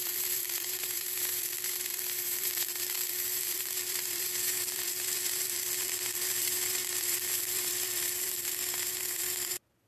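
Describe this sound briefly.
Flux-cored arc welding.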